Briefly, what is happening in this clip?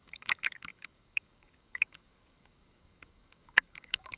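Water splashing and lapping against a camera housing at the waterline as a snorkeler swims at the surface, in irregular clusters of sharp splashes.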